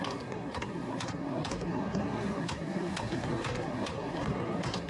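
Sledgehammer striking a BMW engine bay again and again: short, sharp knocks, about two a second.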